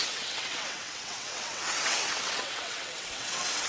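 Wind rushing over the camera microphone: a steady hiss that swells and eases a little.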